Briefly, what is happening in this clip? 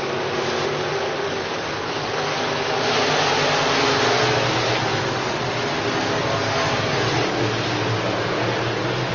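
A pack of IMCA Sport Mod dirt-track race cars at racing speed, their V8 engines blending into a steady drone that swells slightly and eases as the cars come round.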